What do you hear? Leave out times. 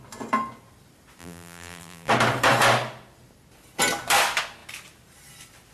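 Steel hand tools clinking and clanking on a car engine's cylinder head.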